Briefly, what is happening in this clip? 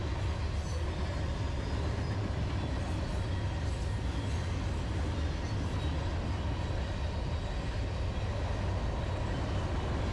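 Freight train of gondola cars rolling steadily past: a constant rumble of steel wheels on the rails, with occasional light clicks over rail joints.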